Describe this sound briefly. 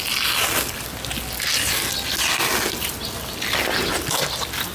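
Crisp food being cut or broken: irregular crunching strokes with a few sharp knocks.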